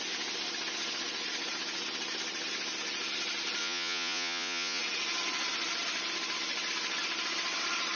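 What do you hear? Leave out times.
Dompeng diesel engine running steadily under load, driving a homemade circular saw bench that rips lengthwise through timber with a loud, steady high hiss.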